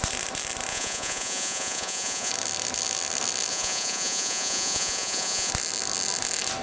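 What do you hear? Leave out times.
MIG welder with gas shielding welding steel exhaust tubes.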